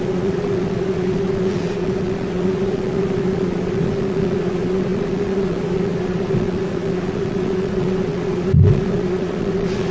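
Steady low hum in a near-silent room; about eight and a half seconds in, a dull thump of a sandal sole set down on a wooden floor, then a lighter one near the end.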